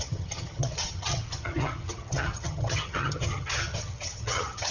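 A husky's claws clicking on a laminate floor as it moves about, a quick, irregular run of taps.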